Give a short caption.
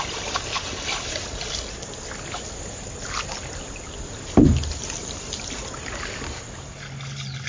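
Water sloshing and trickling.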